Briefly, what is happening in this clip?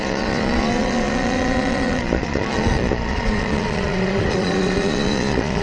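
Kawasaki ZX-10R inline-four engine and exhaust at racing speed, revving up and down several times. The pitch climbs under throttle and drops away under braking, with sudden steps at the gear changes.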